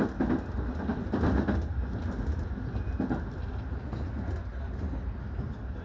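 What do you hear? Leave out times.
JR 211 series electric train running, heard from inside the front car.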